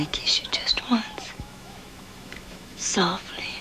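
A woman speaking in a soft, breathy whisper: two short phrases with a pause of about a second and a half between them.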